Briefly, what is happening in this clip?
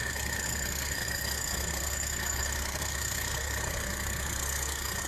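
Construction machinery diesel engines running steadily, with a steady high whine over the low engine hum.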